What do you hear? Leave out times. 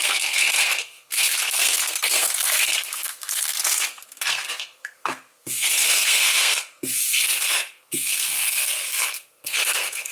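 A plastic bag of LEGO pieces being opened and handled: plastic crinkling and small plastic bricks clattering.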